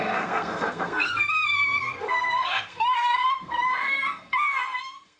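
Czechoslovakian wolfdog puppies playing rough: a noisy scuffle for about the first second, then a string of high, wavering whines and yips, several in a row.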